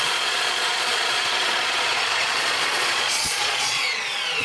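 Electric miter saw running and cutting cedar scrap into kindling, with two short louder cuts a little past three seconds in. Near the end the blade winds down with a falling whine.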